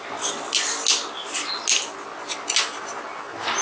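Hands handling a battery cell and its probe wire with heat-shrink tubing: a few sharp little clicks with soft rustling between them.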